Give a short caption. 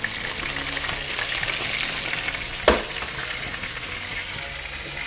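Floured basa fillets sizzling steadily as they pan-fry in oil, white wine and lemon.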